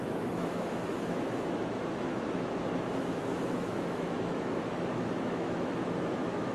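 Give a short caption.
NJ Transit electric train of double-deck multilevel coaches pulling out along the platform, with a steady rumble of wheels on rail.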